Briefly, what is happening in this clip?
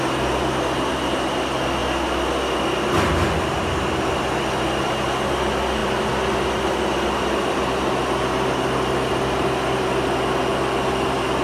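Robotic casting grinding and cutting cell running.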